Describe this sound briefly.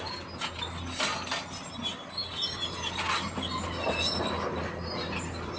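Excavator and dump truck diesel engines running with a steady low hum, with several loud clanks and scrapes as rock is loaded into a truck bed.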